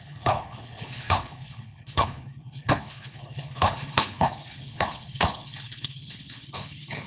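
A basketball bouncing on a concrete court: a series of sharp dribbles, roughly one a second, coming quicker around four seconds in.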